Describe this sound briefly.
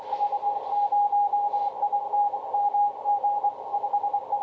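Morse code (CW) heard on a Yaesu HF transceiver on the 20 m band: a steady tone of about 800 Hz keyed in runs of dots and dashes over band hiss, with short pauses between groups.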